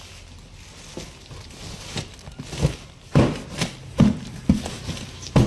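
Cardboard boxes being handled and shifted inside a carton: rustling, then about half a dozen knocks and thumps starting about two and a half seconds in.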